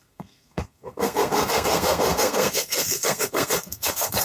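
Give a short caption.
Bread knife sawing through a crusty baked white loaf in quick back-and-forth strokes, the hard crust rasping under the blade. Two slices are cut.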